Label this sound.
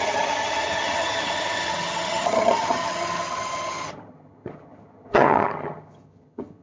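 drill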